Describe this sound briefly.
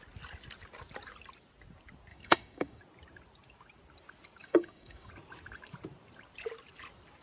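A scooter's foam air filter being washed and squeezed by hand in a plastic bucket of liquid: soft splashing and trickling.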